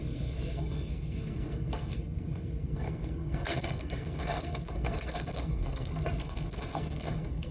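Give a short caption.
Rustling, clicking and crinkling as a hand rummages through small items inside a zippered pouch, in two bouts.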